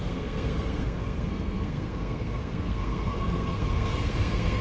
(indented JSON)
{
  "title": "Fußgängerbrücke an der Sonnenburger Straße, Unnamed Road, Berlin, Deutschland - S-bahn bridge",
  "date": "2021-12-13 23:41:00",
  "description": "Listening to the city In the middle of the small S-Bahn pedestrian bridge late at night.",
  "latitude": "52.55",
  "longitude": "13.41",
  "altitude": "51",
  "timezone": "Europe/Berlin"
}